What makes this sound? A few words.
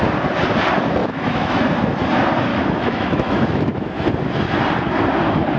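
jet engine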